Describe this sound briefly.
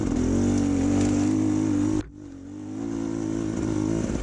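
Dirt bike engine running as the bike is ridden along a trail, revving up and down again and again.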